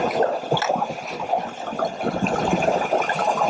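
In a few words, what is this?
diver bubbles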